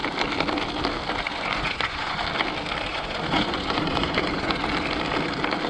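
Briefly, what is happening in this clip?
Bicycle tyres rolling over a loose gravel trail: a steady, dense crackle and crunch of small stones, with a faint low hum underneath.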